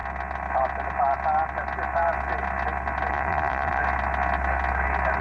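Single-sideband receive audio on 20 metres from an Icom IC-7000 transceiver: a steady band of static hiss. About half a second in, a weak station's voice comes faintly through it for a second or two, the other station sending back its signal report.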